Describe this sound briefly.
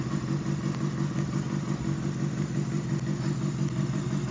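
Kawasaki Balius 250 cc liquid-cooled inline-four engine running steadily at idle, with an even, rapid exhaust pulse.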